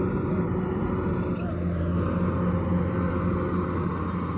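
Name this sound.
combine harvester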